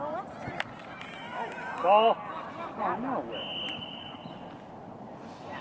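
Unclear voices calling across an outdoor soccer field, the loudest shout about one and a half seconds in, followed by one steady referee's whistle held for about a second and a half.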